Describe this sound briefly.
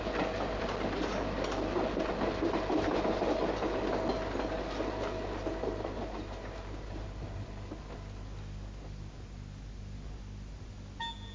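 Electric train running on the rails, its wheels clattering rhythmically over the rail joints with a steady rumble underneath.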